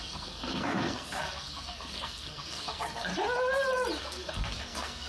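A chicken calling, with one drawn-out call that rises and falls about three seconds in.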